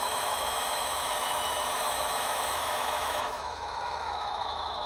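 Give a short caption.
RC truck's hydraulic system running steadily with a low rumble while the crane's rear support leg is lowered.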